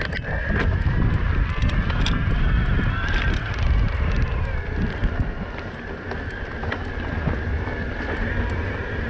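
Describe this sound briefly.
Mountain-bike ride on a gravel track: wind buffets the microphone over a low rumble of tyres on loose ground, with scattered clicks from stones and the bike. A high whine wavers up and down throughout, in the manner of an electric mountain bike's mid-drive motor.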